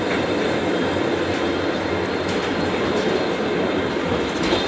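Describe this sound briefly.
Roslagsbanan narrow-gauge electric commuter train running, heard from inside the carriage: a steady rolling rumble of wheels on rail with a few light clicks scattered through it.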